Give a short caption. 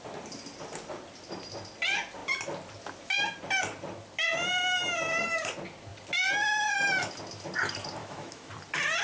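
Orange-and-white domestic cat meowing insistently, over and over: a dozen or more drawn-out calls that rise and fall in pitch, with short pauses between them.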